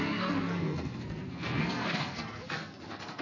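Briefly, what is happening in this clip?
Pickup truck engine revving under load off-road.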